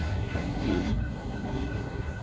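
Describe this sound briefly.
BNSF freight train of autorack cars rolling past at a grade crossing: a steady rumble and clatter of wheels on the rails, with a steady high ringing tone over it.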